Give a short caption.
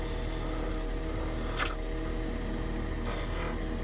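Wood lathe motor running steadily while a hand-held turning tool cuts the spinning wooden blank in scraping passes.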